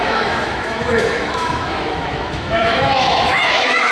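A basketball bouncing on a hardwood gym floor, with indistinct voices of players and spectators in the echoing gym. The voices grow louder about three seconds in.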